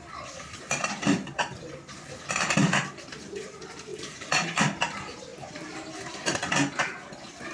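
Plates being washed by hand in a stainless-steel sink, clattering and knocking in short bursts every second or two, over faint running tap water.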